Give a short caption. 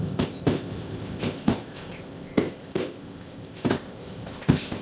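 Boxing gloves punching a hanging heavy bag: sharp thuds in quick combinations of two to four punches with short pauses between them.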